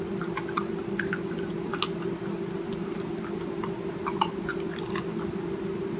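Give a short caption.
Corgi puppy chewing food, with scattered faint crunches and clicks at irregular intervals. A steady low hum runs underneath.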